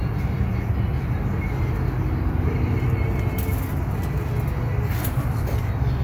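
Steady low outdoor background rumble, with faint short hisses about three and four and a half seconds in.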